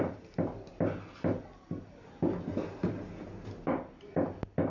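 Thick maize meal porridge being beaten hard with a spoon in a metal pot: a run of rhythmic slaps and knocks, about two a second, as the porridge is worked to keep it free of lumps.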